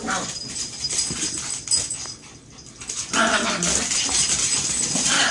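Two small Chihuahuas play-fighting, with growls and scuffling. The noise drops briefly about two seconds in, then picks up louder again.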